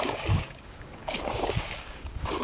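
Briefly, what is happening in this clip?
A hooked pike thrashing at the surface in shallow water beside the angler.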